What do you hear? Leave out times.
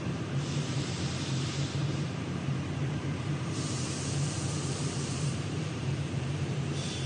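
Vacuum blower of a CNC knife cutting machine's suction table running steadily with a low hum.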